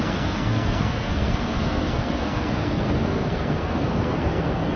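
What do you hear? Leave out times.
Steady rush of pouring and splashing water from water-park features, with wind on the microphone.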